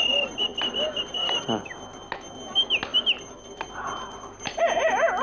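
Small birds chirping in short high calls, with a few sharp clicks. About four and a half seconds in, a dog starts yelping, its wavering calls rising and falling in pitch and louder than the birds.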